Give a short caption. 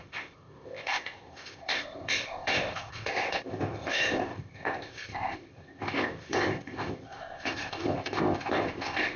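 Metal tools and motorcycle parts clinking and clanking against each other in quick, irregular knocks, some with a short ring.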